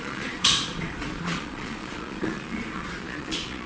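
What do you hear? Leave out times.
Bathroom cleaning in a small tiled room: water splashing and running, with scattered knocks and clicks.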